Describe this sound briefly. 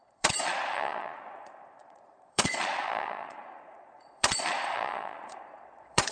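Five shots from a Smith & Wesson M&P Shield 9mm pistol.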